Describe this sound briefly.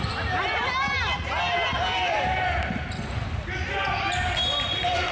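Basketball game sounds in a reverberant gym: a ball dribbling on the hardwood floor, sneakers squeaking, and the voices of players and spectators.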